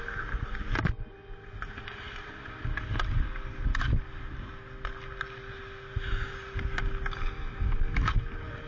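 Ice hockey practice heard from a camera worn by a skater: skates carving and gliding on the ice, with wind rumbling on the microphone. Several sharp clacks of sticks and puck come through, and a steady low hum sits underneath.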